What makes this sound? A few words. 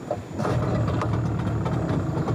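boat motor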